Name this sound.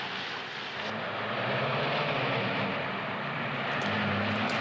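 engine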